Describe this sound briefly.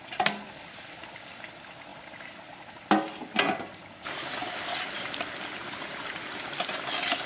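Metal spatula clinking and scraping as fried fish pieces are slid off a steel bowl into a wok of curry gravy.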